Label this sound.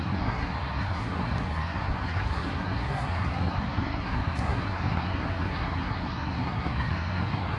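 ambient noise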